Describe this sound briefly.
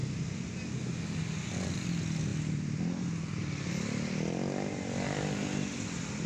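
Motor scooter engines running as a stream of motorcycles rides past.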